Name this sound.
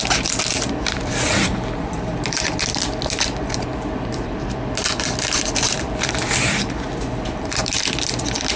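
card pack wrapper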